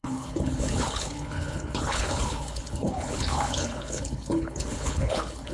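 Hands squishing and turning raw seasoned chicken wings in a stainless steel bowl: irregular wet squelches and slaps of meat, with small knocks against the bowl.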